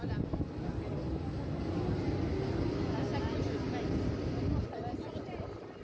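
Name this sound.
roller coaster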